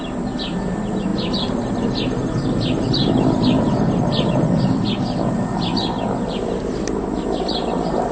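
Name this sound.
helicopter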